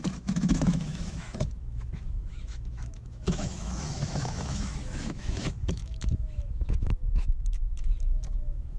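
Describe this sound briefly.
Cardboard shipping box being cut open with a utility knife and its flaps pulled back, with crinkling of the brown packing paper inside. The scraping and rustling come in several separate bursts with pauses between.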